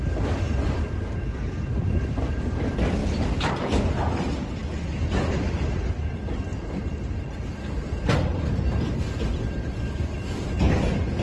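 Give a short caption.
Autorack freight cars rolling past close by: a steady rumble of steel wheels on the rails.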